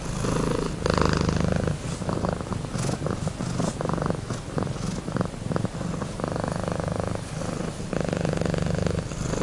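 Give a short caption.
Domestic cat purring steadily.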